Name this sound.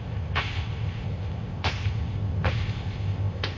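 branch chopping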